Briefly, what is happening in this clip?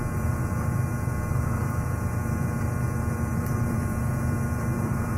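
Steady low electrical mains hum under quiet room tone.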